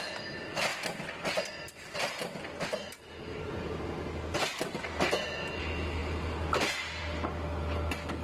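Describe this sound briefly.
CNC angle-steel punching line running: irregular metal clanks and knocks from the steel angle sections and the machine's moving parts, over a steady machine hum.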